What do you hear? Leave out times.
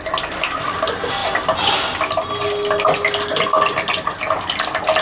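Hot vegetable oil sizzling and crackling with many small pops as peeled hard-boiled eggs are set into the pan one by one.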